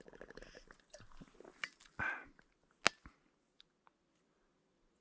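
Crunching footsteps on frozen, frosty ground at the edge of an iced-over lake, with irregular close clicks. There is one loud sharp crack about three seconds in, and it is nearly quiet for the last two seconds.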